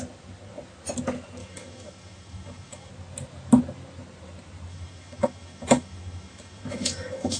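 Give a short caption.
Sparse small clicks and taps from an iPhone 6 and small repair tools being handled, about a dozen spread unevenly.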